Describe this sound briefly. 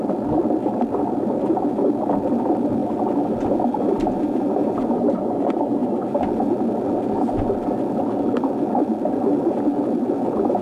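Steady, muffled rush of moving water with no breaks or distinct events.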